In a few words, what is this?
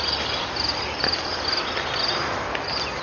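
insect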